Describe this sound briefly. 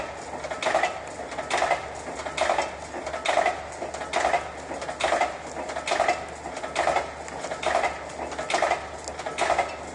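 Manesty single-punch tablet press running.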